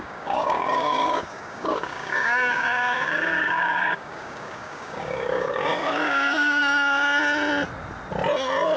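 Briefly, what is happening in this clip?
Animals calling over and over in short, pitched calls that rise and fall, coming in clusters with brief pauses between them.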